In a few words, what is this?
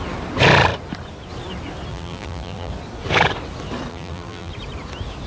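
horse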